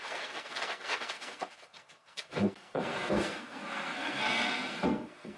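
Wooden knocks and scraping as timber pieces and a wooden bench frame are handled and set down on a wooden workbench, with a few sharp knocks in the middle and a stretch of rubbing noise.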